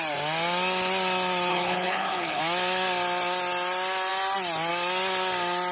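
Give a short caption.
Stihl two-stroke chainsaw at high revs ripping a log lengthwise into planks.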